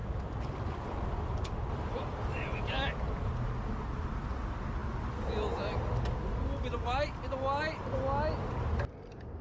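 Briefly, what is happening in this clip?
Steady wind rumble and rushing water on the microphone of a small boat.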